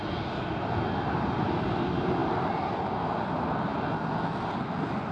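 Lockheed Martin F-35B's F135 jet engine and shaft-driven lift fan holding the jet in a hover, a loud, steady jet noise that stays even throughout.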